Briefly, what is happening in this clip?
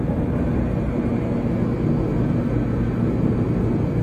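Hobart H600 three-phase planetary mixer running in first speed, a steady even motor and gear hum.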